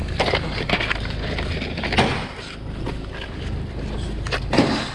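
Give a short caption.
Fishing boat's engine running steadily with a low hum, overlaid by several short knocks and splashes from handling gear and water on deck.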